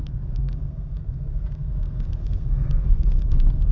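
Car cabin on a wet road: a steady low rumble of the car's engine and tyres, with many scattered sharp clicks and knocks on top, growing louder near the end.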